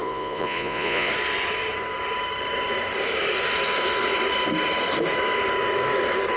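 Electric motor and drivetrain of a radio-controlled scale Hummer H2 crawler whining steadily as it climbs over rocks, with two short knocks about four and a half seconds in.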